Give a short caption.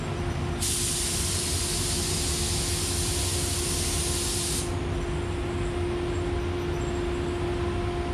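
Air spray gun hissing as paint is sprayed in passes.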